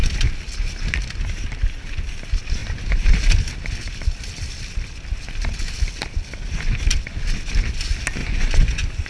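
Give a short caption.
Mountain bike riding fast down a rough dirt forest trail: tyres rumbling over the ground and the bike rattling, with frequent knocks as it hits roots and stones.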